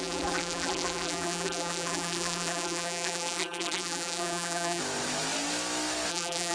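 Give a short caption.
Pickup truck engine pulling a weight-transfer sled at full throttle.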